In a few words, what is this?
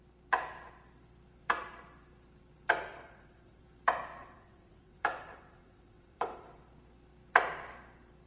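knock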